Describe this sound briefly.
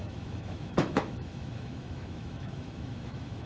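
Steady low rumble and hiss of a recorded air traffic control radio channel between transmissions.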